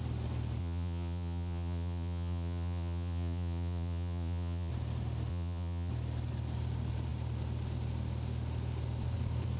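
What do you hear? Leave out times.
A Mooney's single piston engine and propeller droning steadily in the cockpit in cruise descent.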